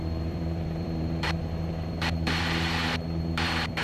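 Cessna 177 Cardinal's piston engine and propeller running at takeoff power during the climb, a steady drone heard inside the cabin. Bursts of hiss cut abruptly in and out a few times over it.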